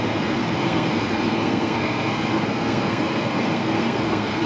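Steady cabin rumble inside a Boeing 777-300ER rolling along the ground after landing: engine noise and wheel rumble with an even hiss, without change.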